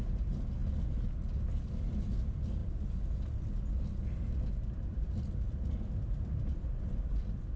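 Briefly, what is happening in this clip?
Steady low rumble of a van's engine and cab, heard from inside the cab.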